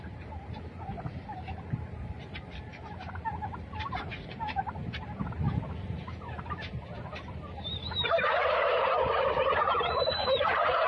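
A flock of domestic turkeys in a shed: faint scattered calls and clicks, then a loud chorus of gobbling from several birds together, starting about eight seconds in and lasting about three seconds.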